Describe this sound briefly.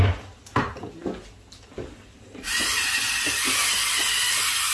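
Electric salt and pepper mills grinding over a bowl of beaten eggs.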